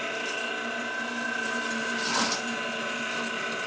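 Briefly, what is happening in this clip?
A 1.5-horsepower electric meat grinder running steadily as cooked meat scraps are pushed into it.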